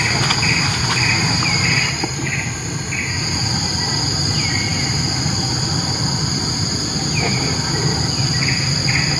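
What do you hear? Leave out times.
A steady, high-pitched chorus of insects such as crickets or cicadas.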